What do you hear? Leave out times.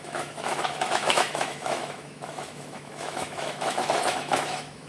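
Ice cubes clinking and rattling against each other and a plastic cup as a hand adds and settles them in the cup.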